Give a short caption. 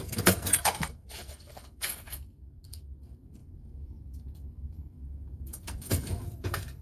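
Dillon Square Deal B progressive reloading press being cycled.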